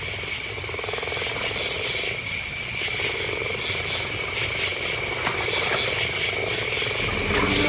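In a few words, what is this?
night ambience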